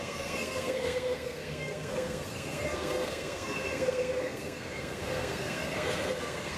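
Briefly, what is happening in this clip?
Double-stack intermodal freight cars rolling past at speed: a steady rumble and clatter of steel wheels on rail.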